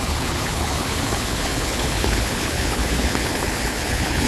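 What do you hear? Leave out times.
Steady rain falling and pattering on wet paving stones, an even hiss with a low rumble underneath.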